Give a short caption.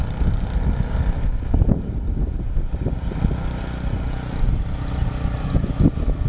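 Gasoline snowblower engine running steadily.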